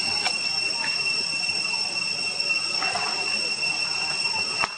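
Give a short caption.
Insects shrilling steadily at two constant high pitches.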